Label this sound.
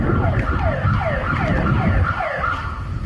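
siren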